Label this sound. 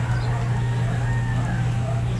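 hum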